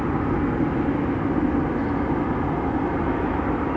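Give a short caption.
Boeing 737-800's CFM56-7B jet engines rumbling as the airliner rolls out along the runway after landing.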